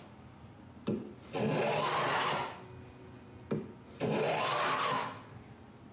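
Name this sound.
hand plane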